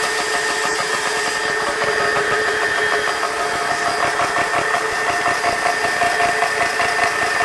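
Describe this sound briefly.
GX-E-CS2 portable high-pressure air compressor running, its piston pump beating in a rapid, even pulse over the steady whine of its cooling fan. It is filling an empty airgun toward 2,900 PSI.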